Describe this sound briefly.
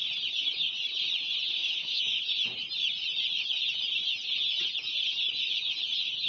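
Hundreds of day-old broiler chicks peeping together in a brooder: a dense, steady, high-pitched chorus.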